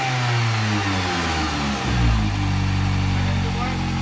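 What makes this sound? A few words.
car engine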